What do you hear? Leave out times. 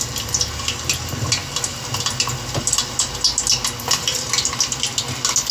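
Sweet potato slices deep-frying in hot oil in a wok.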